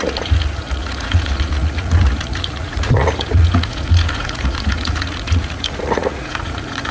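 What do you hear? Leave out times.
Single-cup coffee brewer dispensing coffee into a paper cup: a thin stream running over a low machine hum.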